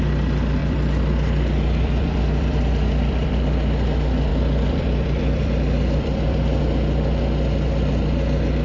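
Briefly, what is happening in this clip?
Bobcat S250 skid steer's turbocharged diesel engine running steadily.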